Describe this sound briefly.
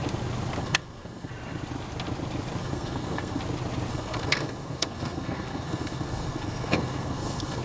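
Small outboard motor idling steadily, with a few sharp clicks and knocks from handling the catch and gear in an aluminum boat.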